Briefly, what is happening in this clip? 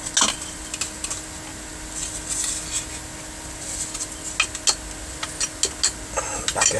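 Scattered sharp clicks, taps and light scrapes of a curved shield from around an X-ray tube being handled and bent by hand.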